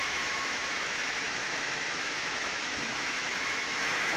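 Log carriage band sawmill running: loud, steady machine noise from the band saw and the carriage feeding a log toward the blade, with a shrill band over a low rumble. It grows slightly louder about three and a half seconds in, as the log reaches the blade.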